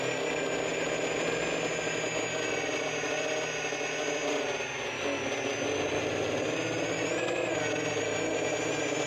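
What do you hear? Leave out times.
FPV quadcopter's brushless motors and 10-inch propellers whining, heard from on board, the pitch rising and falling with the throttle.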